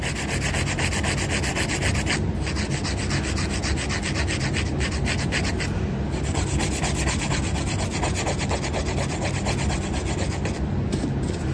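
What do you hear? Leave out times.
Hand nail file rubbed rapidly back and forth across a natural fingernail, a steady fine scratching rasp of many quick short strokes, as the nail is shaped in preparation for gel nails.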